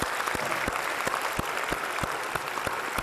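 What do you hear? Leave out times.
Lecture-hall audience applauding in a steady round of clapping.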